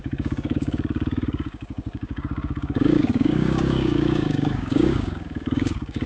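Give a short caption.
Dirt bike engine at low trail speed.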